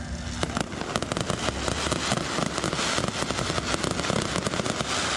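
Fireworks going off: from about half a second in, a dense, continuous crackling of many rapid small bangs.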